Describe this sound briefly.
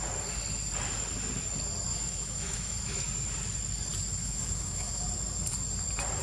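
Steady high-pitched drone of forest insects.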